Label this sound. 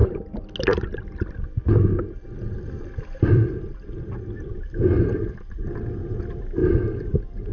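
water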